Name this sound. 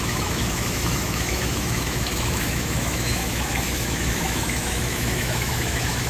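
waterfall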